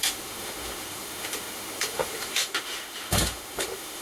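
Handling clicks and knocks from a Roberts R727 transistor radio being turned on the bench and its top push-buttons worked: about half a dozen sharp clicks, with one heavier knock about three seconds in.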